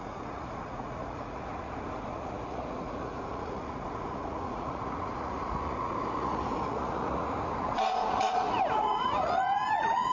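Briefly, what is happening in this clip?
Fire engine pulling out.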